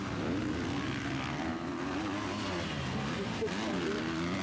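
Motocross bikes' engines revving on the track, several at once, the pitch rising and falling as the riders throttle on and off over the rollers.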